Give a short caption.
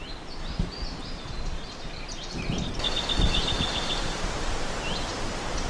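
Small birds singing in quick runs of short chirping notes over a steady outdoor background noise.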